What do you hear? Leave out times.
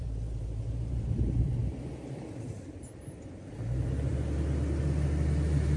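Toyota pickup driving slowly through soft sand and passing close by, its engine running with a steady low drone.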